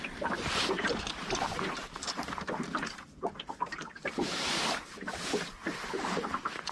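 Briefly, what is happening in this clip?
Small waves lapping and slapping irregularly against the hull of a wooden boat drifting on choppy lake water.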